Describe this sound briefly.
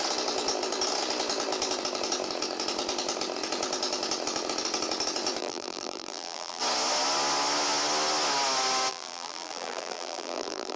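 Two-stroke chainsaw with its throttle held open, running at high revs.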